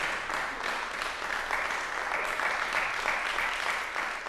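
Audience applauding, dense steady clapping that begins to die away near the end.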